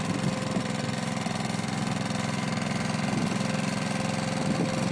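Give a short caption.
Lombardini Intermotor LA400 engine of a Nibbi AE 11 two-wheel tractor running steadily under load as it pulls a single-furrow plough through the soil.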